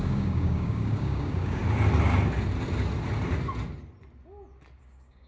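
Wood chipper running loudly, then its noise falls away quickly about four seconds in, leaving only a faint low hum.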